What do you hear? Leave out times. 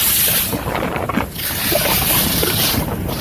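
Wind buffeting the microphone over a steady rushing noise.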